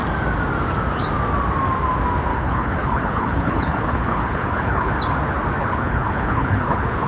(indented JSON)
{
  "title": "Contención Island Day 17 inner southeast - Walking to the sounds of Contención Island Day 17 Thursday January 21st",
  "date": "2021-01-21 10:04:00",
  "description": "The Poplars High Street Little Moor allotments\nIn the lee of a large bush\nand in the company of house sparrows\nTwo sets of feeders\ndunnocks blackbirds and blue tits\nMelting snow\nwater dripping wherever I look",
  "latitude": "55.00",
  "longitude": "-1.61",
  "altitude": "64",
  "timezone": "Europe/London"
}